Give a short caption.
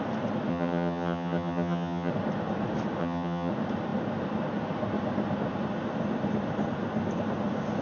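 Steady road and engine noise of a car being driven, with a low hum under an even rush of tyre noise.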